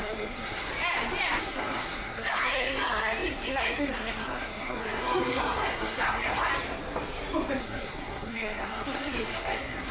Walking through the station, On the platform waiting for the train, Binaural recording, Zoom H6+ Soundman OKM II